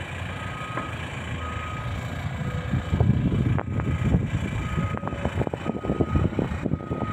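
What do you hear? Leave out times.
Heavy construction machinery's diesel engines running.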